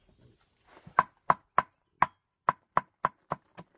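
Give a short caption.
Chopping.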